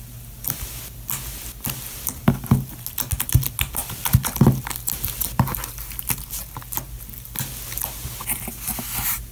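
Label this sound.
slime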